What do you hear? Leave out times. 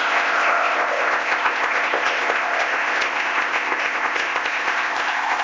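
Audience applauding with some voices calling out over the clapping.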